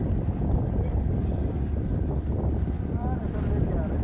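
Steady low rumble of a motorboat under way, with wind buffeting the microphone.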